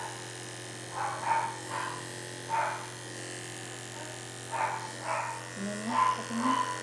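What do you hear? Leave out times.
Small dog giving about a dozen short yelps or whimpers, alone or two or three close together, as its injured paw is held and handled. A steady electric hum runs underneath.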